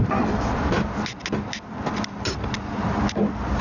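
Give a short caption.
Kitchen food-prep handling: scattered knocks and clicks of a knife, glass container and ingredients on a counter and cutting board over a steady background hiss with a faint low hum.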